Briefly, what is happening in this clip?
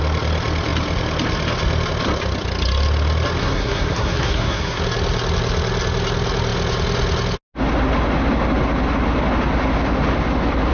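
Farmall B tractor's engine running steadily with a low, even pulse, mixed with farm machinery noise.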